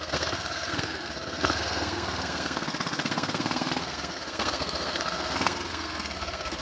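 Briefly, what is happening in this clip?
Royal Enfield motorcycle engine running on the road, its speed rising and falling.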